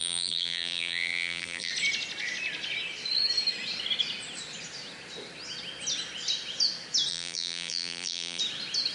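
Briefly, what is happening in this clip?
Black kites calling.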